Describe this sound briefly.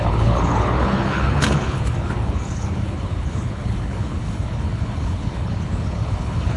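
Steady low outdoor rumble of background noise.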